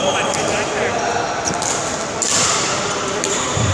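Badminton rally in a large hall: sharp racket strikes on the shuttlecock, the loudest about halfway through, with short squeaks of shoes on the court floor and a murmur of voices echoing in the hall.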